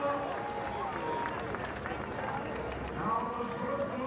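A voice talking in short phrases over a steady outdoor background of crowd noise and a pack of inline speed skates rolling on asphalt.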